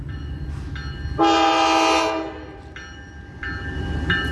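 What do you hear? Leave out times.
Norfolk Southern diesel freight locomotive's chord horn sounding the grade-crossing signal.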